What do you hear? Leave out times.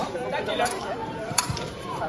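Background chatter of many voices in a large sports hall, with a few sharp clicks or taps scattered through it.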